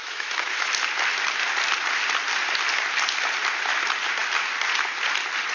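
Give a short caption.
Audience clapping in a hall.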